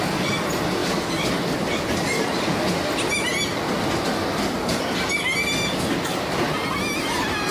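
Steady rolling rumble of an amusement park ride in motion, with brief high wavering shrieks about three, five and six and a half seconds in.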